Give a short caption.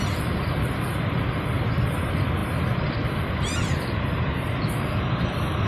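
Steady rush of water pouring over a dam spillway. Short, high, rising bird calls sound a handful of times.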